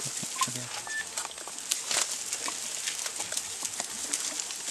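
Young African elephant browsing on a thorny tree: twigs cracking and branches rustling as its trunk pulls at them, in short irregular snaps. Two brief bird chirps come about half a second and a second in.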